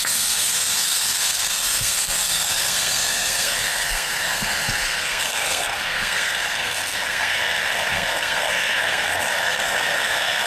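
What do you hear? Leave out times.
Garden hose spray nozzle hissing steadily as it runs water into a birdbath basin.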